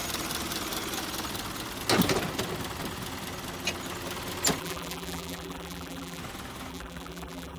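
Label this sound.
truck engine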